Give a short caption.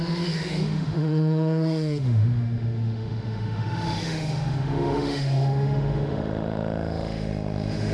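Superbikes with loud full aftermarket exhaust systems riding up a winding road one after another, engines revving, the pitch climbing and dropping again and again.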